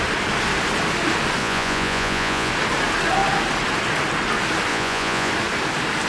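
Hard, steady rain falling on a tin roof, a loud, even hiss that does not let up.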